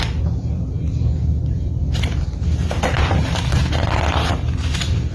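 A hardcover picture book being handled: a sharp knock about two and a half seconds in, then a papery rustle as a page is turned, over a steady low hum.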